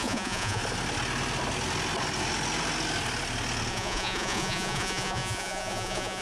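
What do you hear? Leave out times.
Mitsubishi Challenger 4x4's engine running steadily at low revs as the vehicle crawls over rock.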